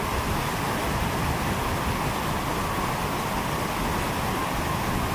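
Steady rushing of flowing water: an even hiss that does not change.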